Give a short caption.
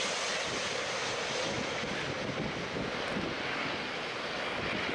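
Boeing 777-200 jet engines on a landing approach.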